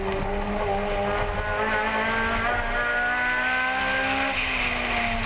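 Car engine under hard acceleration, its pitch climbing steadily for about three seconds before falling away about four seconds in. Heard from outside the moving car, with rushing wind and road noise.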